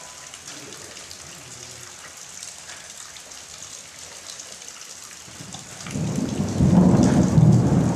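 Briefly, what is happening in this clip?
Heavy rain falling steadily.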